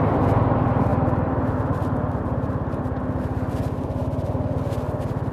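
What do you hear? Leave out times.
Small motorcycle engine running steadily while riding, with wind noise across the microphone.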